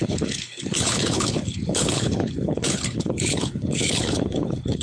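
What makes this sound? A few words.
spinning top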